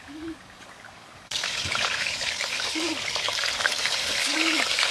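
Whole duck frying in hot oil in a wok: loud, steady sizzling and crackling that starts abruptly about one and a half seconds in, after a quieter stretch of faint running water.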